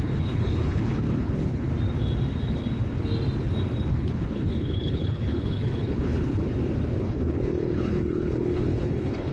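Dense city motorbike traffic heard from a scooter in the stream: a steady mix of small motorcycle engines and road rumble, with cars passing close by.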